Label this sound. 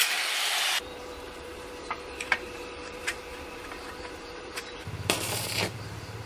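angle grinder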